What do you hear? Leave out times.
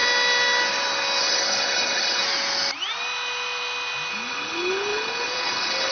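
HiKOKI trim router running with a steady high whine, dust shroud and extractor hose attached.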